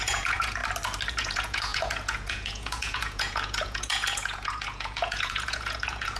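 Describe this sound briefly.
Wooden chopsticks whisking beaten eggs in a ceramic bowl.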